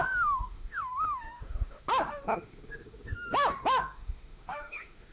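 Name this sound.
dog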